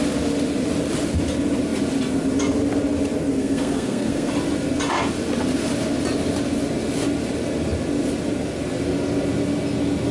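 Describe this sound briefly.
Food sizzling as it fries in a food truck kitchen.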